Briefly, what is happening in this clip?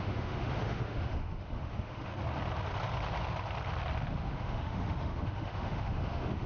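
Drag racing car making a full-throttle pass down the strip.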